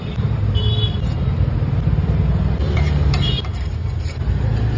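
Roadside traffic noise with vehicle engines running, plus a few sharp clicks about three to four seconds in.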